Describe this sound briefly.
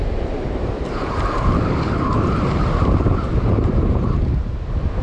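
Wind buffeting the microphone over surf breaking on the beach.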